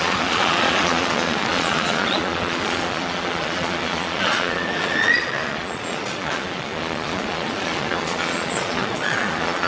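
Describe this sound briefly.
Freight train of tank wagons rolling past, a steady rolling rumble with the wheels clacking over rail joints.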